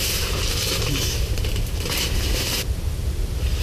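Rustling and crinkling handling noises as an angler brings a small bluegill up through the ice hole, over a steady low rumble. A couple of brief scrapes are heard a little past halfway.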